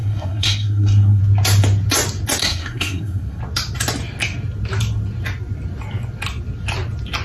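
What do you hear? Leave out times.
Close-up chewing and mouth smacking while eating.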